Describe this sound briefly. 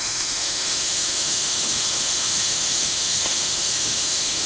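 Steady sizzle of meatballs frying in oil in a skillet.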